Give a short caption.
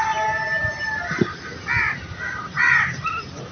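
Roosters crowing faintly.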